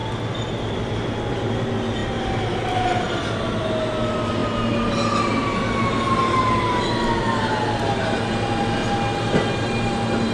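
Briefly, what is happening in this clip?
New York City subway train pulling into a station, its motors whining in tones that fall in pitch as it brakes, over a steady rumble.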